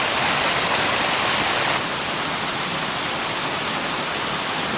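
Steady rushing of water from a rocky mountain stream, dropping slightly in level about two seconds in.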